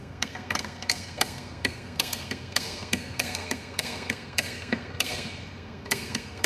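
Hand ratchet wrench clicking as it turns a bolt on a seat rail bracket, about three sharp metallic clicks a second with a short pause near the end.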